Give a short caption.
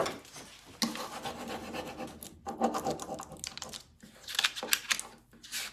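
Scratchy rubbing strokes of a small applicator burnishing a rub-on transfer onto a painted wooden bench, in irregular runs with brief pauses.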